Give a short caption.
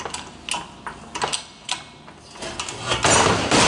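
Hydraulic shop press forcing a spacer onto a Jeep Wrangler TJ axle shaft: a string of light metallic clicks and knocks.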